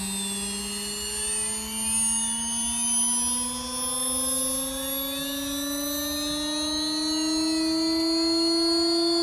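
Losi Promoto MX RC motorcycle's flywheel spooling up: an electric whine whose pitch rises slowly and evenly, with a fainter high whine above it.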